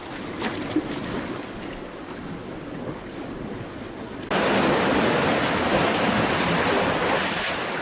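Sea waves washing and surging around the rocks and pier supports, a steady rushing noise that turns suddenly much louder about halfway through.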